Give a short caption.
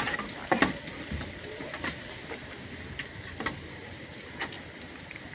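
Etawa goat kid chewing a piece of banana: a few sharp, wet clicks and crackles.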